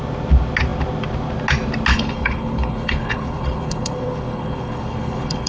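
Computer keyboard and mouse clicks: a scattered dozen or so separate, sharp key and button presses at an irregular pace, thickest in the first half.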